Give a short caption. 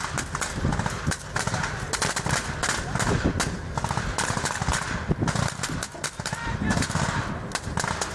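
Rifle fire from a group of soldiers: many sharp single shots and short rapid bursts, overlapping and irregular throughout.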